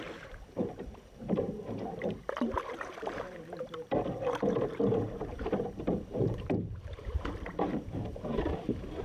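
Canoe paddles dipping and pulling through river water close by, with uneven splashing and water washing along the hull. A sharp knock comes about six and a half seconds in.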